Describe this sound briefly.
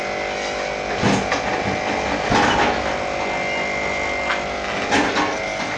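Steady mechanical hum made of several fixed tones.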